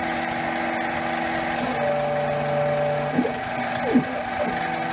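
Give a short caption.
CNC mini lathe running steadily, its spindle and stepper-driven feed making a constant multi-tone whine while a two-flute end mill bores into aluminum.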